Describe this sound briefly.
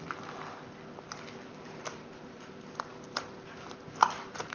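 Lotion-softened slime being kneaded and squeezed between the hands, giving faint scattered wet clicks and squelches.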